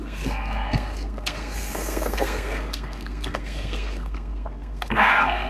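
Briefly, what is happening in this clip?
Close-miked eating: smacking, chewing and small wet clicks as two people eat rice and beef curry with their hands.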